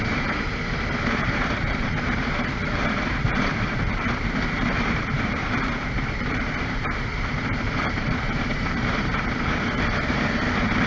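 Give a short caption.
Motorcycle riding at about 40 km/h in city traffic.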